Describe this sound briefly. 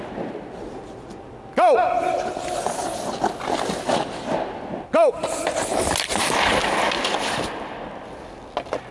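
Hockey goalie's skates and pads scraping across the ice in repeated lateral pushes in a goaltending drill.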